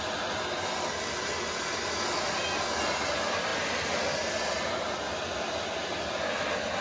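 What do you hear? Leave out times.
Vacuum cleaner running steadily, with air rushing through its hose and brush nozzle; the hiss brightens and dulls a few times.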